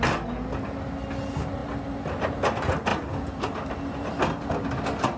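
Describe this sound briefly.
JCB crawler excavator's diesel engine running steadily, its pitch dipping briefly a couple of times as it takes load, with repeated sharp knocks and clanks as the bucket and tracks shift rocks and a boulder.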